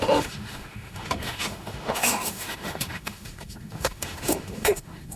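A stainless steel ladle clinking and knocking against a stockpot and metal bowls while soup is dished out: scattered light clicks and knocks, after a short louder sound right at the start.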